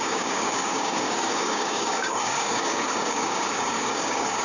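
Handheld gas torch burning with a steady hiss, its flame heating a small metal sheet topped with solder pieces until the solder flows.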